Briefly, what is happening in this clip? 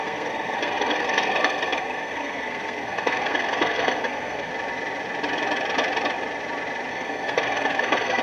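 Model Class 37 diesel's DCC sound decoder, running Legomanbiffo's sound file through an EM1 speaker fitted in the fuel tanks, playing the English Electric diesel engine note as the loco creeps forward and comes to a stand.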